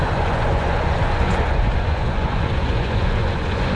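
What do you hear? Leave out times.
Steady rushing wind and road noise from riding a NIU KQi3 Pro electric scooter along a city road in traffic.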